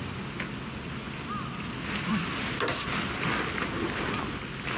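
Nylon tent fabric rustling and crinkling as a collapsed Logos Decagon tent is gathered up, with one sharp click near the middle.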